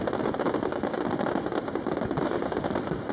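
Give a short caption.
Fireworks display: many aerial shells bursting and crackling in rapid, unbroken succession.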